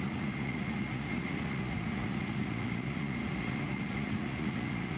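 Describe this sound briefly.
Boeing 777-300ER's GE90 turbofan engines running at low power while the airliner taxis, heard inside the cabin: a steady rumble with a thin, high, steady whine over it.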